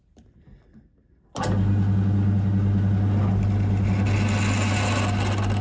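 Pillar drill switched on about one and a half seconds in, its motor running with a steady hum. Its bit then drills into a brass tube held in the vise, adding a high cutting hiss for a couple of seconds.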